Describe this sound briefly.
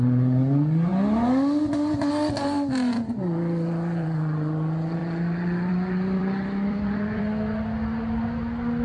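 Hill-climb car's engine accelerating hard up the course. The revs sag briefly.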